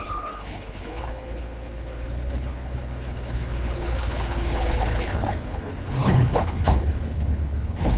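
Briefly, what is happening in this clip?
Cat 256C skid steer's diesel engine working under hydraulic load as its rock grapple lifts broken concrete.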